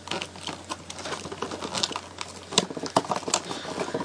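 Hands working a doll loose from its plastic box packaging: a busy run of irregular clicks and crackles of plastic, with a few sharper snaps late on.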